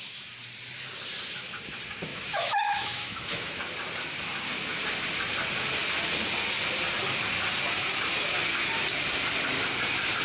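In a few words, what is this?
hose spray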